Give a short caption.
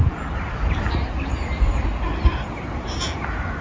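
Outdoor ambience: a low, uneven rumble of wind on the microphone, with a few faint, distant animal calls.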